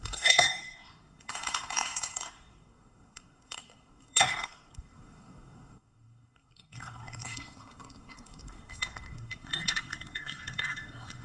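Ice cubes dropped into a tall drinking glass, clinking and ringing the glass in a few separate strikes. Then milk is poured over the ice for about five seconds: running liquid with faint clinks of ice.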